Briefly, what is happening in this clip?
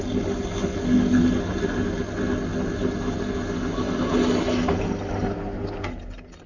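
A steady low mechanical hum with light scraping and clicking of metal parts being handled.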